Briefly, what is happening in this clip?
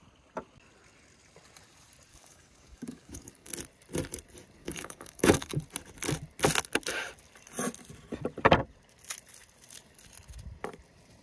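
Garlic being broken up and peeled by hand: a quick run of sharp crackles and snaps as the papery skins come away from the cloves. Later, dry rustling as a bundle of dried herbs is handled, and a single knock on the wooden table.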